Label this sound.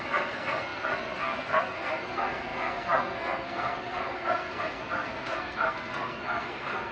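model train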